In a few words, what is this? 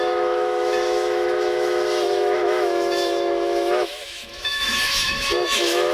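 steam whistle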